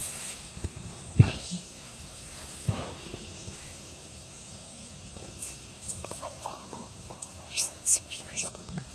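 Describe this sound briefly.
Soft scraping and clicking as a plastic cup and a tin can are worked against wooden boards, with hushed, whispered voices in between.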